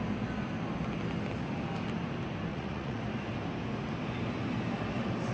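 NJ Transit double-deck coaches rolling past alongside the platform: a steady rumble of wheels on rail with a steady low hum underneath.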